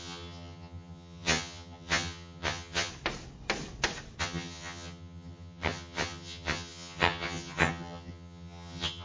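Chalk writing on a chalkboard: a run of short, scratchy strokes, with a pause about a second in and the strokes ending shortly before the end.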